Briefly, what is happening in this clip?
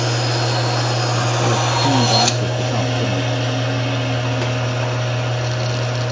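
Band saw running with a steady hum while its blade cuts a bevel along the edges of a small triangular workpiece.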